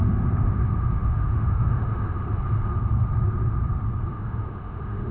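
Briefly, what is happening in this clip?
Motorcycle riding at road speed: heavy wind rumble on the bike-mounted camera's microphone, with the engine note underneath slowly rising and falling in pitch as the throttle changes.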